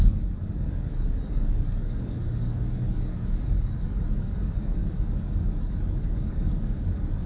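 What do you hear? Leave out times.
Steady low road and tyre rumble inside the cabin of a 2020 Mazda CX-30 on the move.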